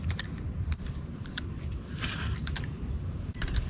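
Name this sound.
fishing reel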